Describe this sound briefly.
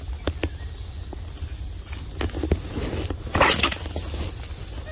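Young macaque feeding on a mango held out by hand: scattered short clicks and rustles.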